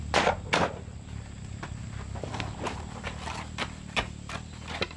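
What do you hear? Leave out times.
Metal shovel scooping, slapping and scraping wet concrete into a rebar-reinforced slab form: irregular wet thuds and scrapes with a few sharper, louder strikes.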